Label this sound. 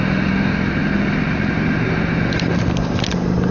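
car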